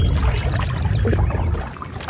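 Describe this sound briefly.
Kayak being paddled through calm lake water: paddle blades dipping.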